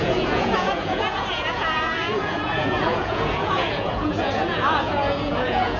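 Chatter of many diners talking at once in a busy restaurant dining room, a steady babble of overlapping voices with no single speaker standing out.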